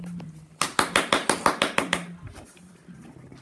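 A short burst of hand clapping, about a dozen quick, even claps over a second and a half, applauding the end of a told story.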